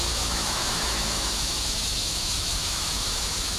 Ln., Sec. Jiulong, Zhongxing Rd., Longtan Dist. - Cicadas and Traffic sound
Cicadas and Traffic sound, Birds sound